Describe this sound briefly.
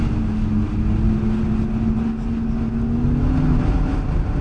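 Snowmobile engine running under way.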